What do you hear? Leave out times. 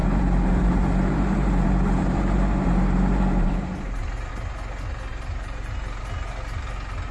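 Diesel engine of a JCB 3DX backhoe loader running steadily under load as it digs and scoops soil.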